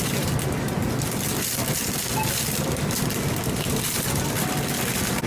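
Wire shopping cart being pushed along a store floor, its wheels and basket rattling steadily over a low background hum.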